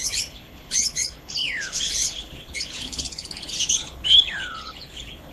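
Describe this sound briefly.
Small birds chirping busily.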